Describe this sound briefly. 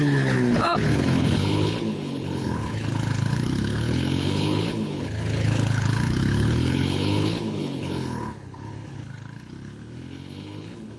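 Motor scooter engine revving, its pitch rising and falling several times before it fades away.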